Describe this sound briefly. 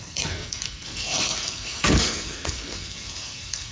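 A tan oak falling: a few sharp cracks.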